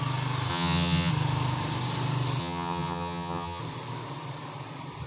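A small engine running, swelling to its loudest about a second in and then fading away. A few short low thumps come near the end.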